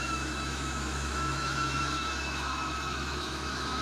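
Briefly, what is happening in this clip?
Heavy truck diesel engine running slowly, low and steady, with a steady high whine over it.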